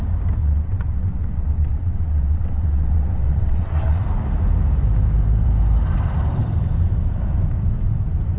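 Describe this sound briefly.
Road noise inside a moving car's cabin: a steady low rumble of engine and tyres, with a few louder swells along the way.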